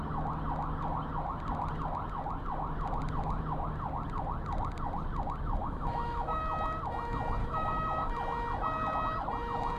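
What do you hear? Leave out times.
Ambulance siren heard loud from on board the vehicle: a stepped two-tone pattern over a slow rising-and-falling wail.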